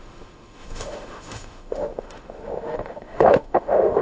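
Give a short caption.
Scattered clicks, knocks and rattles inside a truck cab.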